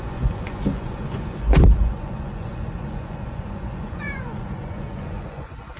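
A domestic cat gives one short meow falling in pitch around the middle, over a low steady hum. A loud dull thump about one and a half seconds in is the loudest sound, as one cat rises up against the car window.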